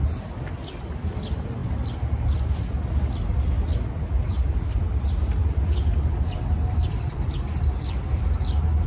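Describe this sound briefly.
Birds chirping: many short, high calls, some sliding up or down in pitch, over a steady low rumble.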